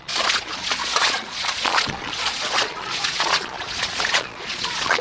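Feet wading through shallow floodwater on a street: sloshing splashes, one step about every three-quarters of a second, starting suddenly about a third of a second in.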